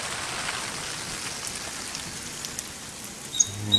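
Steady hiss and patter of an overhead garden sprinkler's water spray falling on leaves and the ground, with faint scattered ticks.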